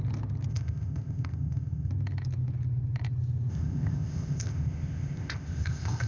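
Steady low rumble of a car's engine and road noise heard inside the cabin, with a few scattered small clicks.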